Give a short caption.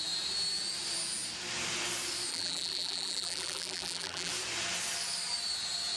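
Machinery in an engineering workshop with a hydraulic press brake in use, running steadily: a loud rushing noise with a high whine that wavers up and down in pitch.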